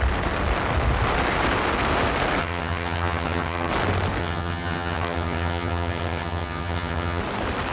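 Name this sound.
rain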